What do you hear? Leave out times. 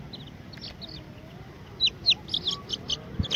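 Young chicks peeping in quick runs of short, high, falling peeps, several chicks at once, while being caught by hand.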